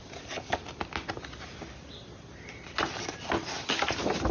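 A picture book being handled and a page turned: scattered light paper clicks and rustles, a quiet gap in the middle, then a busier run of rustles and flicks as the page turns near the end.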